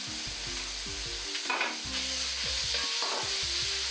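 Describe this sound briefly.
Minced meat sizzling in a hot wok, steadily stir-fried with a metal wok ladle that scrapes and knocks against the pan again and again.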